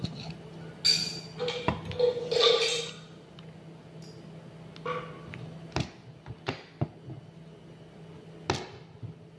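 Gold-coloured beads clinking and rattling in a small lid as an aari hook needle picks them up, then a few sharp separate clicks as the needle pierces the taut fabric stretched on the embroidery frame. A faint steady low hum runs underneath.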